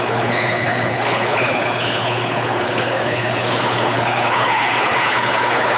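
Busy badminton hall ambience: a steady din of distant voices with a few sharp racket-on-shuttlecock hits and short shoe squeaks from the courts, echoing in the large hall.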